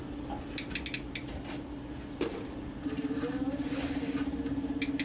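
Small brass inserts and a metal mold clinking and knocking while parts are loaded into a hand-operated injection molding machine, over a steady mechanical hum. There is a cluster of light clinks about a second in and one sharper knock about halfway through. The hum grows louder and pulses from about three seconds in.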